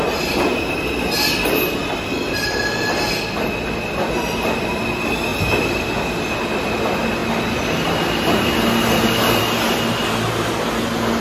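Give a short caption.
New York City subway train in the station, its wheels squealing on the rails.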